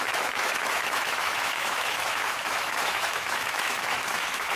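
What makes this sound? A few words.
applause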